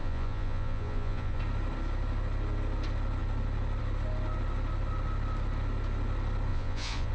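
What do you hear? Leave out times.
Heavy truck's diesel engine running steadily as a loud, low rumble, with a few sharp clicks.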